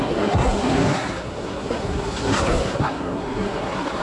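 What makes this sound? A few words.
surf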